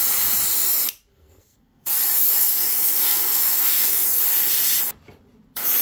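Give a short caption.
Gravity-feed airbrush spraying paint: a loud, even hiss in three long bursts.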